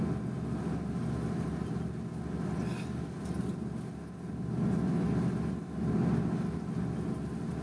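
Steady engine rumble of an intercity coach bus, heard from inside the passenger cabin.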